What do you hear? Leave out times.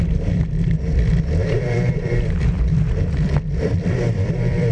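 Racing jet ski's engine running at high revs, heard from on board. Its pitch climbs and drops several times as the throttle is worked.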